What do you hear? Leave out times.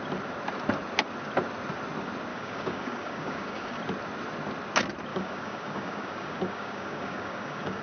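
Steady rush of wind-driven rain from a thunderstorm, with scattered sharp taps of raindrops striking.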